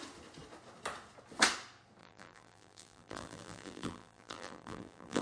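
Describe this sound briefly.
A dog worrying at a small cardboard box: irregular scraping, rustling and tapping of cardboard.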